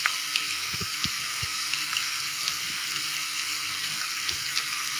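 Potatoes, shallots and chillies sizzling in hot oil in an aluminium pan while being sautéed. A spoon knocks softly against the pan a few times.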